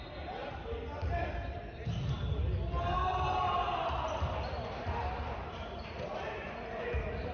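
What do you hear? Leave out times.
A basketball bouncing on a hardwood court, mixed with players' voices, echoing in a large sports hall, with a few short high-pitched squeaks.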